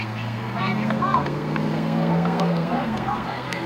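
An engine droning steadily, its low pitch drifting slowly up and then down, with distant voices calling over it.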